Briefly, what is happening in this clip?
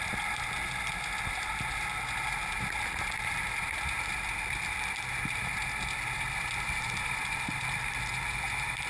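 Kayak on open water: a steady wash of water and wind noise from paddling, with a few faint clicks scattered through it.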